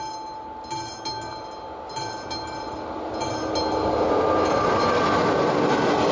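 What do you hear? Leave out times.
Level-crossing warning bell (the classic bell of an AŽD 71 crossing) starts ringing in a steady even rhythm as the crossing activates.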